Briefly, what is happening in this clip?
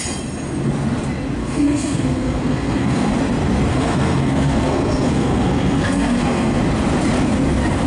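Loaded autorack freight cars rolling past at close range: a steady rumble of steel wheels on rail, with faint high wheel squeal now and then.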